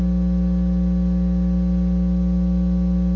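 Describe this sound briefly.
A steady, low electrical hum with its overtones, unchanging throughout, and no other sound above it.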